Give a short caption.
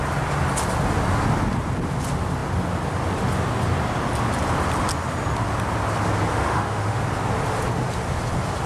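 Road traffic running continuously, with vehicle engines humming low as cars go by; the noise eases off briefly a few times and builds again as more vehicles pass.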